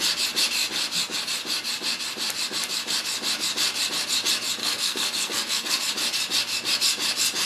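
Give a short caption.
Steel chisel bevel scraped in quick, even back-and-forth strokes on an extra-coarse DMT diamond sharpening plate, held in a General sharpening jig: a steady rhythmic rasping. This is coarse regrinding of the bevel at a slightly steeper angle, to merge the old and new facets into one.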